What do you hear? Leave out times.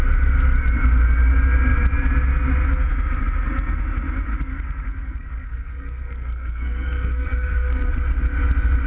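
Valtra N101 tractor's engine running under load, heard from inside the cab.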